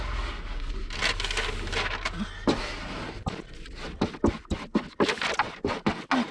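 Adhesive foil being smoothed onto a panel over soapy water with an old drawing triangle used as a squeegee: scraping and crinkling of the film. A quick, uneven run of taps and scrapes fills the second half, and a low background hum stops a little past halfway.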